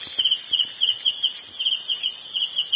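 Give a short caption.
Night insects calling.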